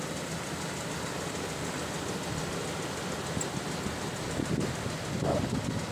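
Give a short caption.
Pickup truck's 3.9 L V6 gas engine idling.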